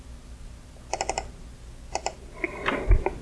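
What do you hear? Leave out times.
Computer keyboard typing.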